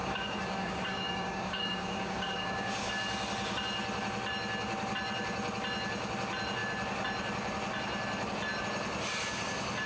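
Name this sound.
diesel locomotive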